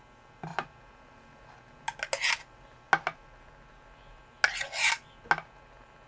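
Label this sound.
spoon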